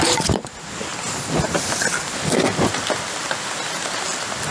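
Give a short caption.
A rapid series of sharp wooden knocks and cracks as chainsaw-cut offcut blocks are knocked free of a log post's tenon.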